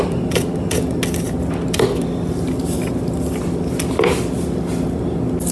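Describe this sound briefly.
Kitchen handling sounds: a few scattered sharp knocks and clicks of utensils on the cutting board.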